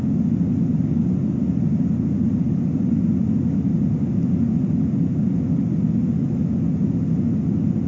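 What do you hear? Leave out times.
Steady rush of a flowing river, an even low noise that does not change.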